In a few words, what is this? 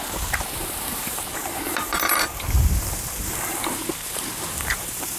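metal utensils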